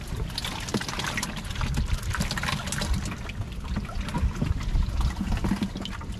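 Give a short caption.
Water splashing and trickling while fish and water are handled.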